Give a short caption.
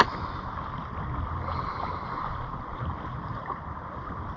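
Small waves lapping and gurgling against the hull of a drifting fishing kayak, a steady wash of water.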